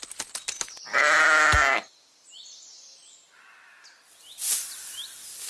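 A sheep bleats once, a loud wavering call just under a second long, about half a second in. A few clicks come before it, and a short rustling hiss follows about four and a half seconds in, with faint high chirps repeating in the background.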